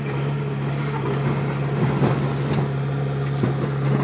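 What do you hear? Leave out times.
Diesel engine of a JCB 3DX backhoe loader running steadily under load as it digs wet sand and loads a tractor trolley.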